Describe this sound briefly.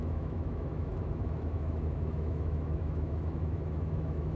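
Ford Capri 1.6S's four-cylinder engine running steadily under way, heard from inside the car, over road noise.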